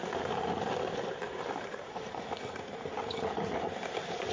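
Skateboard rolling on street asphalt: a steady rumble of the wheels, with scattered light clicks and a few sharper knocks around three and a half seconds in.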